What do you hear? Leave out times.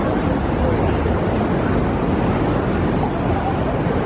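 Wave-pool surf: a steady rush of artificial waves breaking and washing through the shallows.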